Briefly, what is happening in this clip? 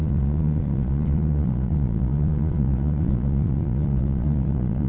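Cabin noise of a Boeing 737-900ER airliner on final approach to landing. It is a steady, deep rumble of engine and airflow with faint steady engine tones above it, heard from inside the cabin at the window.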